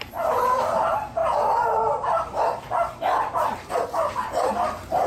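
Border collie yipping and whining in a rapid, irregular run of short, high calls.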